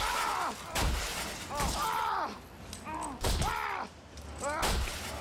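High-pitched yelling in a string of short cries, each rising and falling, with several heavy thumps and crashes as a metal kettle stand is struck against a person.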